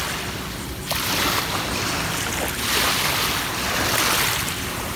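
Small waves washing against the shore, swelling and easing about once a second, with wind rumbling on the microphone.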